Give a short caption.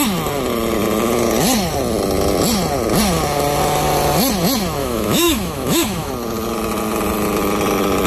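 Nitro RC buggy's small glow-fuel engine revving up and dropping off again and again as the car is driven, its pitch rising and falling with each burst of throttle.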